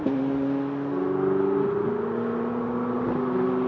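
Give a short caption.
Ferrari 488 Spider twin-turbo V8s accelerating hard and shifting up through the gears, the engine pitch climbing and dropping back at each shift.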